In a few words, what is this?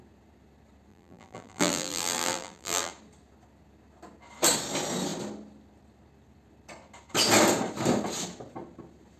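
sheet metal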